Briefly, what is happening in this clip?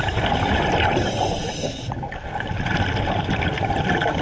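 Scuba regulator breathing underwater.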